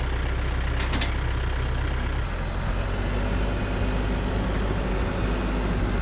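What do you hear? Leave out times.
TYM 574 tractor's diesel engine running steadily.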